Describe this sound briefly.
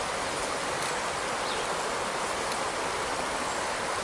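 Mulberry River water running over a shallow rocky riffle: a steady, even rush of flowing water.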